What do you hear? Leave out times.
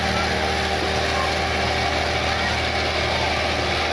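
Hitachi EX75UR-3 excavator's diesel engine running steadily while it works, with a few sharp knocks.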